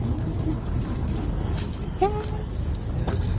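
Metal hardware on a dog's harness and leash clip jingling in a few short bursts as the dog moves, over a steady low background rumble. A brief vocal sound comes about two seconds in.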